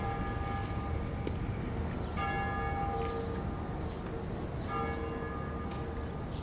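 A church bell tolling slowly: three strikes about two and a half seconds apart, each ringing on and fading, over a steady low background rumble.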